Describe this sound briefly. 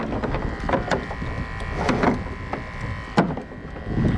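Irregular knocks and clatter of gear being handled on a boat, over a low wash of wind and water noise.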